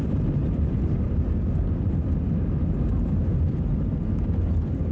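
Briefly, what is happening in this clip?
Steady cabin noise of an Airbus A320 moving on the ground with its jet engines running: a loud low rumble, with faint steady whines from the engines.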